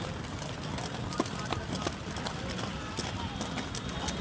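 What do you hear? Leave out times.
Many quad roller skates rolling on a concrete rink: a steady low rumble of hard wheels with frequent clicks and clatter. Children's voices call out over it.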